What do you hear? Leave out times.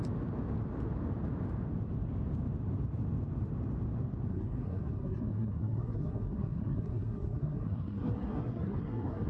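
Steady rumble and rush of an N700 series Shinkansen running at speed, heard inside the passenger cabin.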